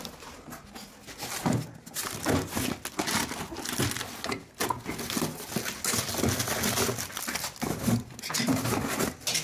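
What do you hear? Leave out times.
Plastic wrapping and cardboard packaging crinkling and rustling in irregular spurts as a boxed welding machine and its accessories are unpacked, with a few sharp knocks.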